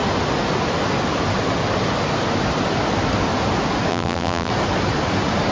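Steady, even rushing of a river flowing over rocks.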